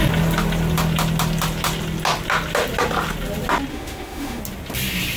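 Sharp clinks and knocks of kitchen utensils and dishes being handled, about ten in three seconds, over a steady low hum. A soft hiss sets in near the end.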